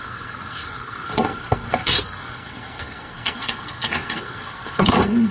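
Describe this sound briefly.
Scattered metallic clicks and clinks of pliers gripping the thin sheet-metal tube and its tabs.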